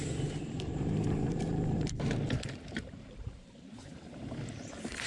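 Bass boat's electric trolling motor running steadily, as a low hum that fades about two-thirds of the way through, with a few sharp clicks near the middle.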